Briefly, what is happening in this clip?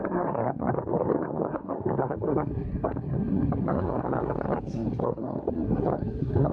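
Wind buffeting the microphone: a loud, rough rumble that gusts up and down.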